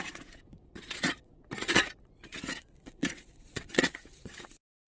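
Hand digging tool scraping and striking into stony earth in a run of about seven strokes, roughly one every two-thirds of a second.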